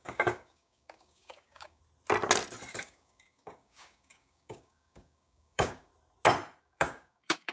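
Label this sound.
hatchet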